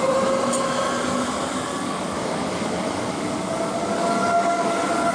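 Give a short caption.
Southeastern Class 465 Networker electric multiple unit running past the platform and away, its traction motors giving a whine of several tones that slowly rises in pitch as it gathers speed, over the rumble of wheels on the rails.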